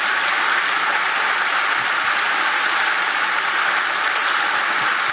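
Sustained applause from a large audience, steady and even throughout.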